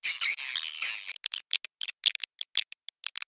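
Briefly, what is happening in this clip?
Swiftlet lure recording: dense, high twittering chirps of edible-nest swiftlets mixed with a rapid fluttering of wingbeats, the 'wing-flap' call sound made up from roost recordings and used to draw swiftlets into a bird house.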